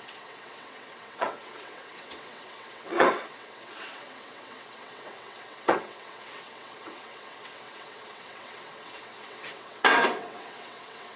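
Sliced sausage, onion, garlic and green bell pepper frying in an enamelled cast-iron pot: a steady sizzling hiss. A few short knocks sound over it, the loudest about nine and a half seconds in.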